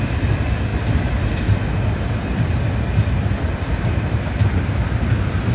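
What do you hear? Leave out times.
Train passing through.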